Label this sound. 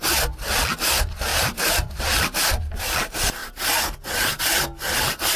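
hand saw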